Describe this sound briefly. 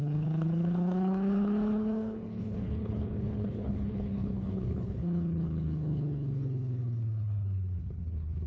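Exhaust of a Corrado SLC's swapped-in 3.6-litre VR6 (BLV), breathing through a custom exhaust with a Magnaflow muffler, under way.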